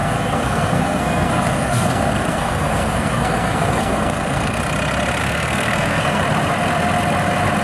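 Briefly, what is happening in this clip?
Rostselmash SK-4 self-propelled combine harvester running steadily as it drives across the field: its diesel engine and machinery make a loud, continuous drone.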